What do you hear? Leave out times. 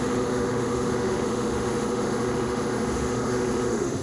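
Two-head CNC leather pattern sewing machine stitching at speed.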